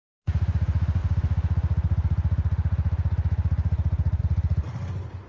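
Motorcycle engine running steadily: a deep, rapid, even pulsing that starts half a second in, cuts off about five seconds in and fades away.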